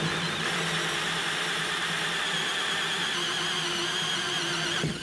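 Electric drill spinning a hole saw through a black plastic box lid: a steady, loud motor whine with the grinding of the teeth in the plastic. It stops abruptly about five seconds in, once the saw is through.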